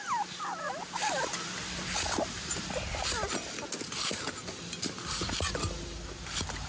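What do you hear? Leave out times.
Cleaver knocking on a wooden chopping stump while slicing ginger: a string of sharp knocks.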